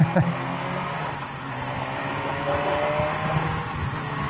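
Motorcycle engine running under way, its pitch climbing slowly through the second half as the bike gathers speed, over a steady rush of wind.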